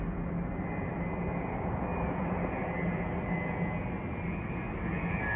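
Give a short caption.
Boeing 787-9 Dreamliner on final approach, its Rolls-Royce Trent 1000 turbofan engines growing steadily louder as it nears.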